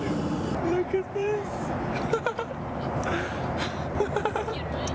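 Steady low rumble of jet airliner cabin noise in flight, with short bits of voices over it a couple of times.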